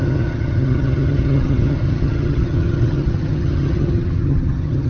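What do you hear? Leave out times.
2011 Ducati Monster 696's air-cooled L-twin engine through its stock exhaust, heard from the rider's seat while cruising.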